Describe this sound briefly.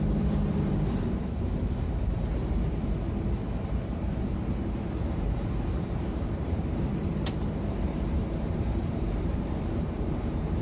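Mercedes-Benz Actros semi-truck heard from inside the cab while driving at motorway speed: a steady engine and road rumble.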